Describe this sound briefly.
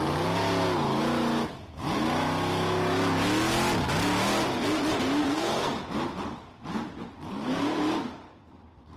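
Rough truck's engine revving hard on the off-road course, its pitch rising and falling again and again.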